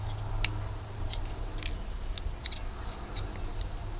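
Small sharp metal clicks, about half a dozen at uneven intervals, from the folding knife blade and locking mechanism of an Outdoor Edge Chow Pal multi-tool being worked by hand, over a steady low hum.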